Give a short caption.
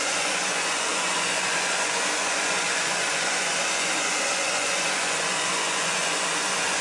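A 300–500 degree heat-molding gun switches on with a click.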